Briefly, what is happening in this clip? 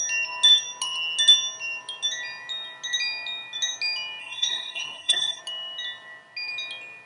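Chimes ringing.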